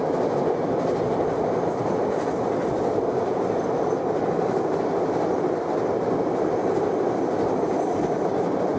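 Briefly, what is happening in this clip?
Steam-hauled train of Ab608 running along the track: a steady, unbroken rumble of the moving train.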